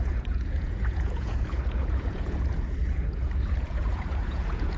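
Sea water lapping and washing against the rocks of a breakwater, over a steady low rumble.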